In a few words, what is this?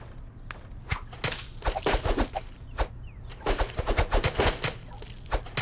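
impacts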